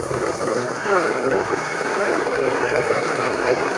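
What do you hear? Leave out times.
Countertop electric blender running steadily, churning papaya, sugar and cold milk into a milkshake.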